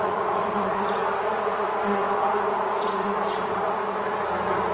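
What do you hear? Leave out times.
Dense, steady buzzing of a honeybee swarm.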